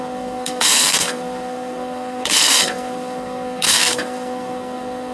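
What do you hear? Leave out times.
MIG welder striking a series of short tack welds to join a steel wire loop to a nail, heard as about eight brief crackling bursts of arc, the first two the longest, over a steady electrical hum.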